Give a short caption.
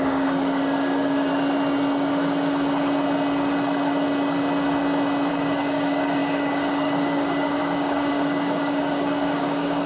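HoMedics bubble footbath's air pump running with a steady hum while air bubbles through the water.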